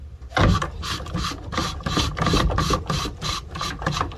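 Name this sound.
water filter cartridge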